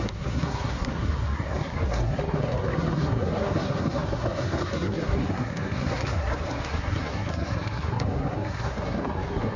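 Motorcycle ride: wind rushing over the microphone, with the bike's engine running underneath.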